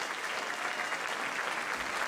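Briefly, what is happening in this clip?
Audience applauding: a large hall full of people clapping steadily and densely.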